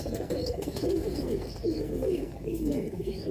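Domestic pigeons cooing: a steady run of short, low coos repeating about two to three times a second.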